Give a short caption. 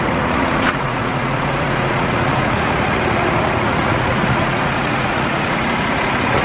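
Diesel engines of military cargo trucks idling, a steady low rumble.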